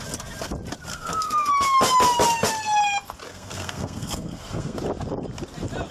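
Several close gunshots in quick succession about one and a half seconds in, the loudest sound here, while a police siren falls steadily in pitch and dies away. Road and vehicle noise runs underneath.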